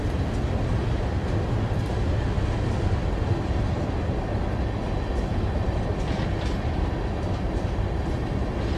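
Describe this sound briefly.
Freight cars (covered hoppers, tank cars, bulkhead flatcars) rolling past at low speed: a steady rumble of wheels on rail with clicks as the wheels cross rail joints.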